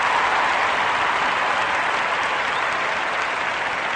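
Applause, slowly fading away.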